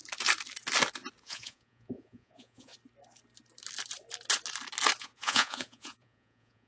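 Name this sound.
card wrapper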